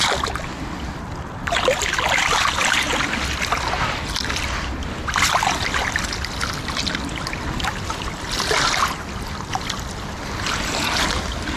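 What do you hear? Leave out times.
Water splashing and sloshing as a landing net is worked in shallow river water and a steelhead swims out of it.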